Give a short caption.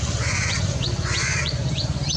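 Birds calling: a handful of harsh cawing calls in twos and threes, and a smaller bird's rapid high-pitched trills repeating in three runs, over a low background rumble.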